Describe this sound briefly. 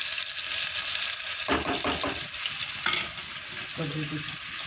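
Marinated chicken and oil sizzling in hot aluminium pans on a gas stove, stirred with a steel ladle that scrapes and clinks against the metal again and again.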